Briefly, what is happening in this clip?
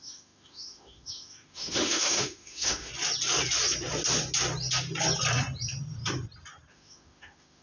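Work noise from fitting ceiling boards to a steel frame: two stretches of a low hum with clatter and knocks. Small birds chirp throughout.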